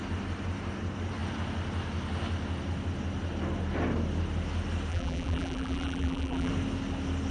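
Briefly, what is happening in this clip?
A boat's engine droning steadily at a constant pitch, with wind buffeting the microphone.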